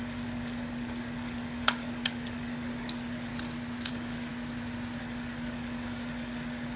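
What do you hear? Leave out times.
A few light clicks of beads and metal costume jewelry being handled and picked through by hand, over a steady low hum.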